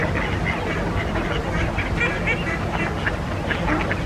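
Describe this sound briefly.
A flock of mallards quacking and calling together in a steady, continuous chorus.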